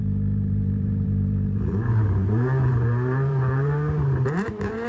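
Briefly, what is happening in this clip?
Rally car engines. First a car passes at speed with its engine note rising and falling.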